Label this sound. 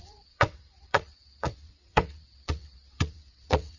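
chopping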